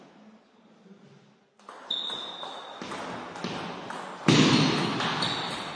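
Table tennis rally: the plastic ball clicking off bats and table about twice a second, each hit echoing in the sports hall. About halfway through comes a much louder burst that rings on in the hall's echo.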